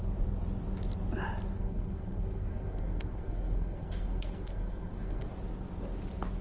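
Metal climbing hardware clinking: carabiners and rigging gear knocking together in a scatter of short sharp clicks. The two loudest ring out about four seconds in, over a steady low rumble.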